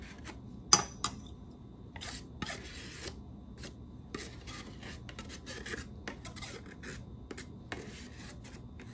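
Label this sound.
spatula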